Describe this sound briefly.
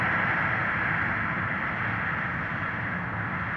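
John Deere S690 combine harvesting corn.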